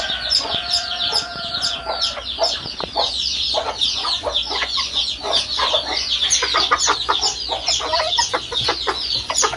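Old English bantam chickens clucking and calling, over a dense, fast run of short high chirps and a steady low hum.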